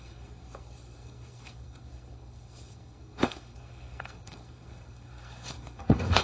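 A camera box and its packaging being handled and opened by hand: a single click about three seconds in, then a burst of knocks and rustling near the end, over a steady low hum.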